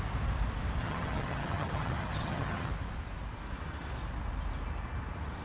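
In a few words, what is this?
ambience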